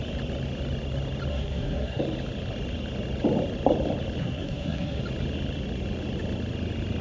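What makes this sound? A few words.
motor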